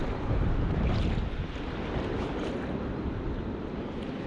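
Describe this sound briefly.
Steady rush of flowing river water, with wind buffeting the microphone.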